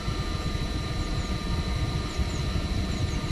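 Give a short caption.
A steady low rumble under a constant high hiss.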